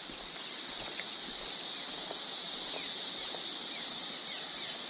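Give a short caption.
Steady high-pitched droning chorus of a 17-year periodical cicada hatch, with many short falling chirps over it.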